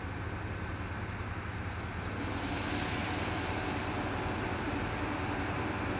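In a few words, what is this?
wheel loader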